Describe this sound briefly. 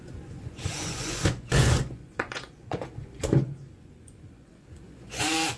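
Cordless drill-driver running in short bursts, its motor whine rising in pitch as each burst starts, driving in the screws that hold the fan motor's reduction gearbox.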